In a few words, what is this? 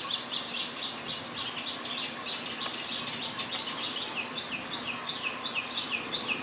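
insect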